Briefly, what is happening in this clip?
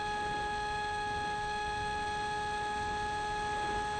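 Electric motor and propeller of a Flying Wings Slipstream RC flying wing, heard from a camera on the airframe: a loud, steady whine held at one pitch, with air rushing over the microphone.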